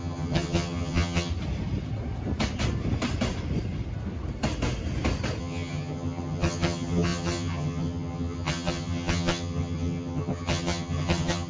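A JR Freight container train's wagons rolling past close by: a steady rumble of steel wheels on the rails, broken about every two seconds by a quick group of clicks as each wagon's wheels cross a rail joint.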